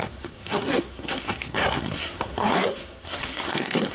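Zipper on the front pouch of a SOG Bandit sling pack being pulled open in several short, uneven drags.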